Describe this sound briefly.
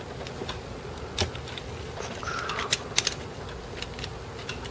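Small steel pistol parts being handled as the slide of a Martian Commercial 6.35mm pistol is pushed back onto the frame and the barrel is worked into place.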